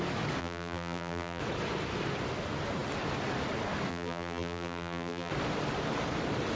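Steady rushing noise of wind and small waves washing onto a sandy shore.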